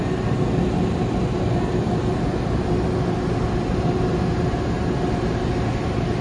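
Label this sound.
subway train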